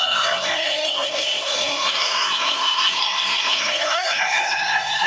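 Emergency vehicle siren wailing: its pitch falls slowly for about three and a half seconds, then swings back up and keeps climbing.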